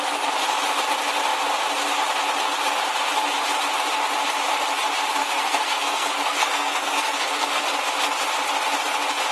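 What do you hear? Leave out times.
Microwave and infrared conveyor dryer running while it dries moulded pulp egg trays: a steady machine noise with a constant hum of several steady tones over a broad hiss.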